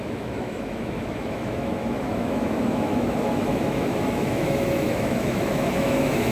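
Wheels rumbling on rail as two trains run side by side at speed, heard from a moving train's open doorway. The rumble grows louder as the electric locomotive on the next track passes close alongside, and a faint steady whine joins in during the second half.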